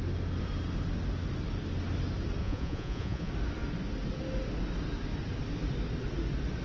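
Steady low mechanical rumble and hum of machinery at a warehouse loading dock, unchanging throughout.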